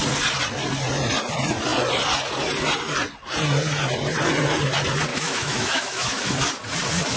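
Stihl line trimmer running at high revs, its spinning line cutting through long grass. The engine eases off briefly about three seconds in, then revs straight back up.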